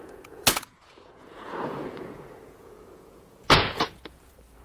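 Two shotgun shots about three seconds apart at ducks flying over, each a sharp crack followed by a long echo fading across the open water.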